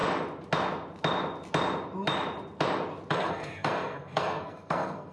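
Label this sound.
hammer and chisel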